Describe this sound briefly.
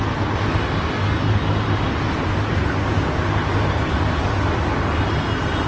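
Steady low rumble and hiss of distant engines and traffic.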